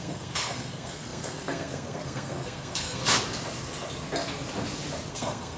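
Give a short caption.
Marker pen scratching and squeaking on a whiteboard in short strokes as words are written, over a steady room hum.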